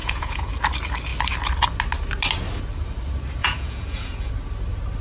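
A spoon clinking and scraping against a small bowl while an egg yolk, honey and olive oil face mask is stirred into a smooth paste. Irregular light clicks, two sharper ones around the middle, then fewer.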